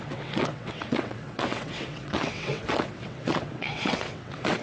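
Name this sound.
footsteps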